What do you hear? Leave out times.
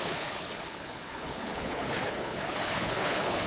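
Rough sea waves breaking onto a sandy shore: a continuous rushing surf that swells and eases.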